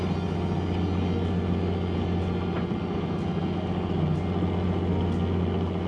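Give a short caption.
Steady low hum of a fishing boat's onboard machinery running continuously, with a few faint ticks.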